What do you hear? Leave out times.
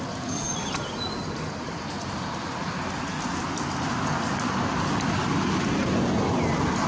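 Motor traffic passing nearby.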